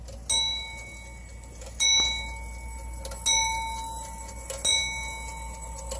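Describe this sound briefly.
Repeater of a c.1830 Viner London bracket clock sounding the hour on its dome bell after the repeat button is pressed.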